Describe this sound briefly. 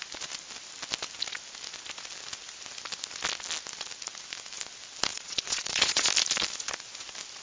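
Rough stones being set and shifted in a bed of sand: scattered gritty scrapes and short clicks of rock against rock, coming in irregular bursts.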